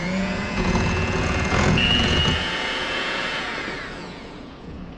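Electric hand mixer beating butter with white and brown sugar in a glass bowl. It spins up right at the start, runs steadily, then winds down about four seconds in.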